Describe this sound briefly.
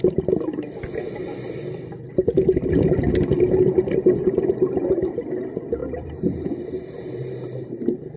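Diver breathing through a scuba regulator underwater: a short hiss on each inhale and a rush of exhaled bubbles, about four breaths, over a steady low hum.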